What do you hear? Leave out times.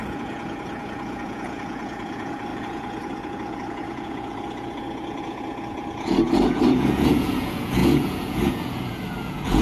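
Western Star semi tractor's Detroit Series 60 12.7-litre diesel running.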